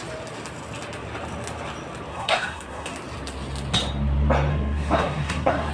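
Workshop noise with a few light metallic knocks. A low, steady machine hum comes in about three and a half seconds in and grows louder.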